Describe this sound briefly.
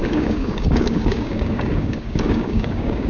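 Mountain bike riding a dirt singletrack trail: tyres rolling over dirt and rock, the bike rattling with frequent knocks and clatters, and wind on the microphone.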